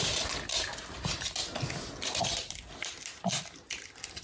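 Small dog chewing and gnawing a piece of dried salmon treat, with faint, irregular crunching clicks.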